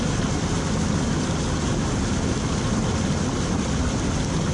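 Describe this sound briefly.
Steady rush of a small stream spilling over rocks into a pool.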